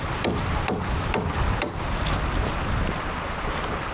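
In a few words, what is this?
hand saw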